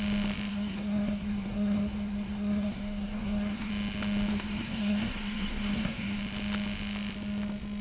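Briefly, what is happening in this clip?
Ambient, lowercase musique concrète.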